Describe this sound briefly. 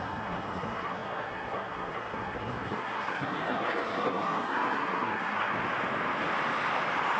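Boeing 787's Rolls-Royce Trent 1000 turbofans on landing approach passing low overhead.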